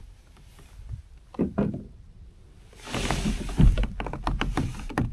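Water splashing and knocks against a kayak as a pike is lifted from the water beside the boat, loudest about three to four seconds in with a heavy thump.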